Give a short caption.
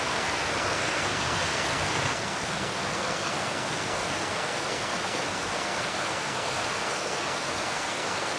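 Heavy rain falling steadily, a dense even hiss with no thunder.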